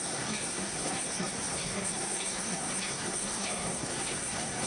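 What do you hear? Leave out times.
Metal shaper cutting a steel block: a steady hum and hiss from the running machine.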